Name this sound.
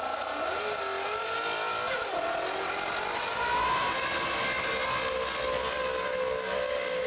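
race car engine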